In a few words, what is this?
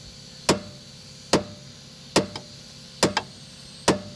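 hammer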